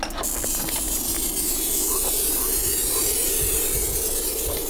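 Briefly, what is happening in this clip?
Metal tools and machine parts clinking, tapping and scraping irregularly as machinery is repaired by hand, over a steady low hum.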